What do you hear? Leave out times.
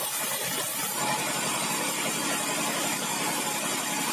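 Large sawmill band saw running while bengkirai hardwood planks are fed through the blade.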